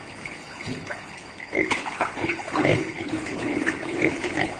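A pen of young lean-breed pigs grunting softly at intervals, more often from about one and a half seconds in.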